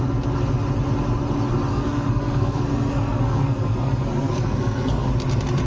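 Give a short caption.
Steady rush of airflow in a glider cockpit, with a variometer's low continuous tone.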